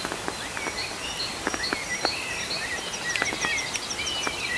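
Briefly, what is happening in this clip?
Several songbirds singing faintly, a steady mix of short chirps and whistles.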